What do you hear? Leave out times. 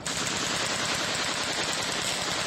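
.30-caliber machine gun firing long, sustained bursts.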